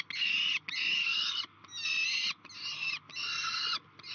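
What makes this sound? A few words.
peregrine falcon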